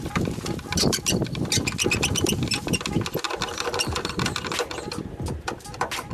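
A quick run of metallic clicks and rattles from a hand tool working at the mounting of a VW Vanagon's folding door mirror, thinning out over the last few seconds.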